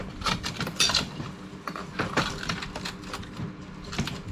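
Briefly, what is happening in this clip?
A metal spoon clinking and scraping on a plate of rice at irregular moments, over a steady low hum.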